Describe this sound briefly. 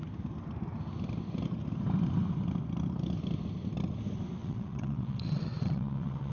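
A Harley-Davidson Heritage Softail's V-twin idling at a standstill, while other motorcycles ride past and swell the sound several times.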